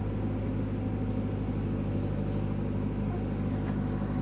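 JCB backhoe loader's diesel engine running steadily, a low even hum with no change in speed.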